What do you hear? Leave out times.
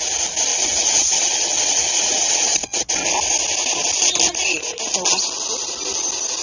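Steady radio static hiss from a ghost-hunting spirit box.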